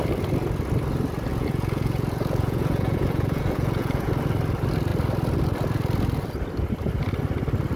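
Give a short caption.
Motor vehicle driving along a dusty dirt road: a steady low engine drone with road rumble and wind rush.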